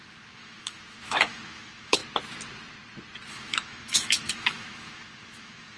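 Scattered small clicks and brief light scrapes of handling, with a quick run of clicks about three and a half seconds in.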